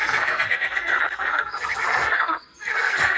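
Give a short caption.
A dense chorus of frogs calling steadily from the swamp, with an occasional scrape and thud of a shovel digging into soil.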